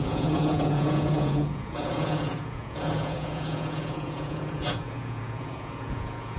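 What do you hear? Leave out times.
Wood lathe running with a steady hum while a hand-held turning tool cuts a spinning wooden spindle, giving repeated rough scraping strokes as shavings come off.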